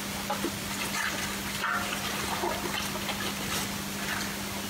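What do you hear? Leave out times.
A pre-moistened cloth being handled and lowered into a pot of dye.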